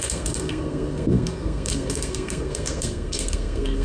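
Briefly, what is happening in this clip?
Wooden spatula stirring and scraping lentils and peanuts frying in oil in a nonstick pan, with irregular taps and scrapes against the pan.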